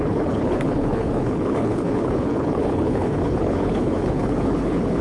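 Ten-wheeler truck's diesel engine running steadily, a loud continuous drone.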